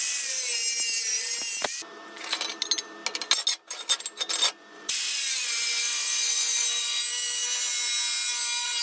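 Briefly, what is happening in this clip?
Angle grinder deburring stainless steel sheet edges in several passes.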